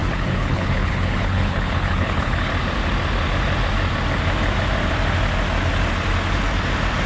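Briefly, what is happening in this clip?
Heavy diesel truck engine idling: a steady low hum with hiss.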